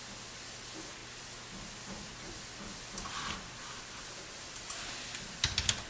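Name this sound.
computer clicks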